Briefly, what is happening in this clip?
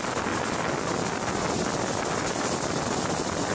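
Fast, muddy floodwater rushing down a wadi in spate after heavy rain: a steady, loud wash of water noise.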